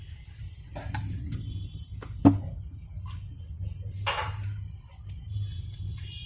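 A few sharp knocks and taps, the loudest about two seconds in, over a low steady hum. The knocks are handling sounds inside a refrigerator's freezer compartment.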